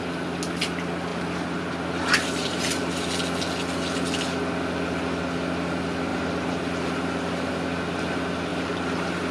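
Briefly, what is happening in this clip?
A steady low motor hum, with scattered water splashes from nurse sharks and stingrays thrashing in shallow water.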